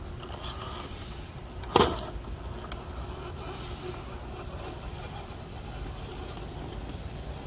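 Axial SCX10 III radio-controlled rock crawler working over rocks at low level, with one sharp knock about one and a half seconds in as it comes down off the rock pile.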